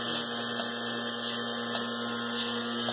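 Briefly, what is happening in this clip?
Milking-equipment clean-in-place washer running with a steady electric hum while it circulates hot wash water through the milking claw and hoses.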